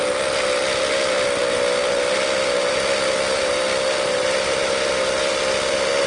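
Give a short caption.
Metabo KHA 18 LTX BL 24 cordless SDS-plus rotary hammer drilling a 10 mm hole into a very hard concrete curbstone, with hammer action and rotation both engaged.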